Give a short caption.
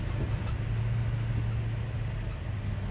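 Steady low rumble of engine and road noise, heard from inside a moving vehicle.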